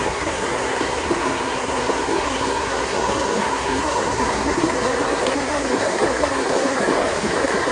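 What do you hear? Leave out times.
Creek water flowing in a steady rush, the stream running high and muddy after overnight rain.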